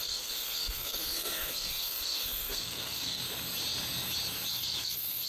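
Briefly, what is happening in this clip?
A person slurping cold naengmyeon noodles several times.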